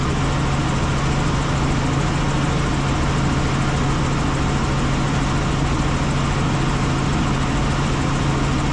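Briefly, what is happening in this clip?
Helicopter in flight: a loud, steady drone of engine and rotor with a strong low hum that never changes.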